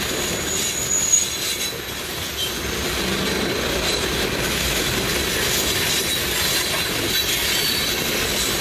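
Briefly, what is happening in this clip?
Freight train's covered hopper cars rolling past close by: a steady rumble of steel wheels on the rails. Brief high-pitched wheel squeals come and go.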